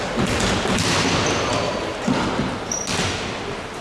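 Indoor futsal play: the ball being kicked and thudding a few times, with short high squeaks of shoes on the court floor.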